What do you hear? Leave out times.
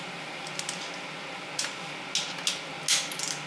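Ratchet wrench clicking in short quick runs as the timing chain cover bolts are run down and tightened.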